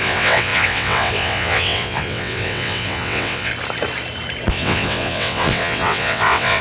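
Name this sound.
dog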